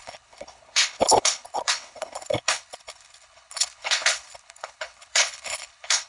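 Dell Inspiron 15 5584's bottom cover snapping into place as it is pressed down around the edges: about ten sharp clicks at uneven intervals as its clips engage.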